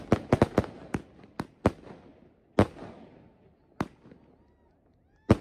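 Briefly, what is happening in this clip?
Aerial fireworks bursting.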